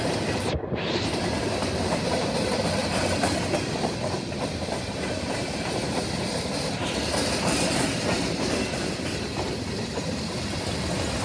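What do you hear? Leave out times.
Freight cars of a CSX manifest train, tank cars and covered coil cars, rolling past at close range: a loud, steady rolling noise with wheels clicking over the rail joints.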